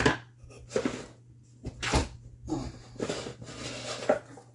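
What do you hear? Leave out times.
Small wooden drawers being opened and rummaged through: scattered knocks, clicks and rustles at irregular intervals, over a steady low hum.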